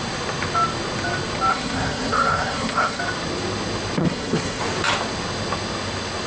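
A phone's touch-tone keypad beeping quietly as a number is dialled: about nine short key tones in quick succession. A few seconds later come three light knocks from handling the handset.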